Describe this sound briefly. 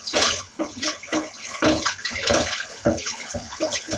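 Kitchen tap running into a sink during dishwashing, with frequent knocks and clinks of dishes and utensils.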